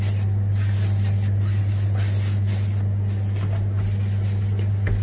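A steady low electrical-sounding hum, with faint soft rubbing as hands roll a rope of tahini-filled yeast dough back and forth on the countertop.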